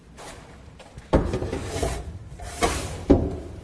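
Meal trays sliding into the shelf rails of a food-service trolley, with three sharp knocks and scrapes as they go in: the first about a second in, two more near the end.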